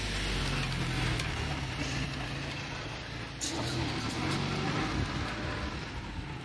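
A motor vehicle's engine running nearby, a steady low hum, with a short click about three and a half seconds in.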